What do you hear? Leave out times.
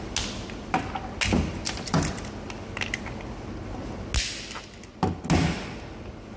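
Black plastic housing of an old steering-column clock spring being pried and snapped apart with pliers: irregular sharp cracks, snaps and clicks, some loud, spread unevenly throughout.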